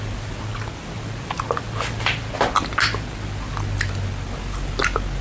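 Someone crunching a ramune-style pressed-sugar tablet candy: a handful of sharp, separate crunches, the loudest about halfway through, over a faint low hum.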